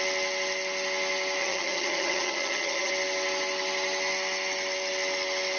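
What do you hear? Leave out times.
Sujata electric mixer grinder with a steel jar dry-grinding rice.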